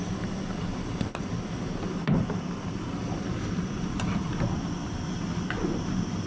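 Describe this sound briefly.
Chicken stir fry cooking in a pan: a steady sizzle and hiss, with a few light clicks of a utensil against the pan.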